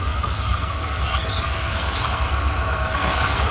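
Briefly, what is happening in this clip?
Diesel locomotive running as it approaches on the adjacent track: a steady low rumble with a faint hum above it, growing gradually louder.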